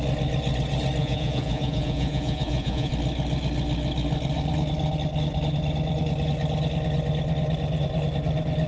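Motor vehicle engine running steadily at an even speed.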